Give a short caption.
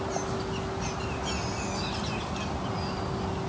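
Outdoor ambience: a steady low rumble.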